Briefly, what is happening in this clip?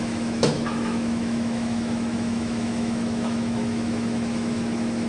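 Steady mechanical hum with a low drone, broken by sharp metallic clinks of kitchen pots or utensils.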